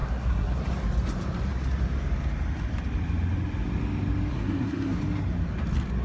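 Land Rover Defender's engine running as it drives slowly over a rough track, a steady low drone with a plain hum added for a couple of seconds near the middle.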